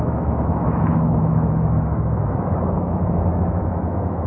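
Steady rumble of cars passing on a multi-lane road, mixed with a double-stack intermodal freight train rolling by. A low engine note swells about a second in, then eases.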